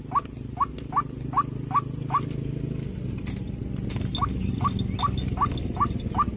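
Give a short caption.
White-breasted waterhen calling.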